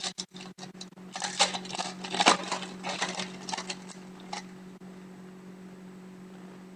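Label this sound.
card pack wrapper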